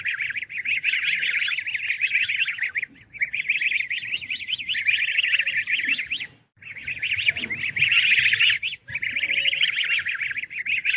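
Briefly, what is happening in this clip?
Ducklings peeping.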